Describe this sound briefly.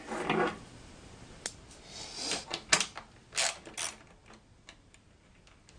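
Benchtop edge belt sander running with a steady motor tone, louder in stretches as a small aluminum key is worked against the belt.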